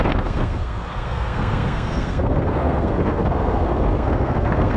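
Wind buffeting the microphone over the steady road and engine noise of a moving auto rickshaw (tuk-tuk). It is a loud, even rumble, and its top end shifts about halfway through.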